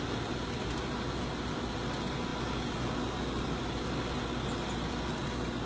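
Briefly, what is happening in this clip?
Steady engine and road noise of a moving vehicle, an even low drone with hiss and no sudden events.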